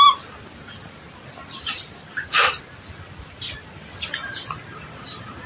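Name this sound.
animal call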